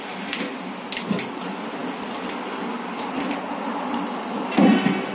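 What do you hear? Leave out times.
A plastic uncapping fork scraping wax cappings off a honeycomb frame, heard as short faint scratches, uncapping the comb before extraction.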